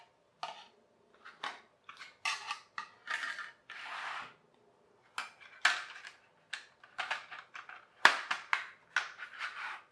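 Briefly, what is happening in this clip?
Jigsaw-style toy track tiles being slotted together and slid across a wooden floor: irregular clicks, clatters and short scrapes with brief pauses between them.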